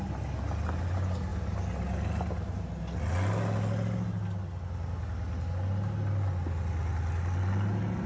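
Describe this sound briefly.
Rock crawler buggy's engine running under load as it crawls over boulders, revving up and easing off repeatedly so its pitch rises and falls.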